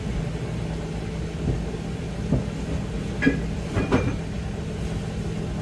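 A steady low mechanical hum, with two faint clicks about three and three and a half seconds in.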